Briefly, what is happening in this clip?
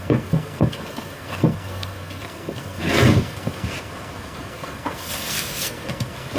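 Sticky yeast dough being squeezed and slapped by hand in a wooden bowl: a quick run of wet clicks and slaps.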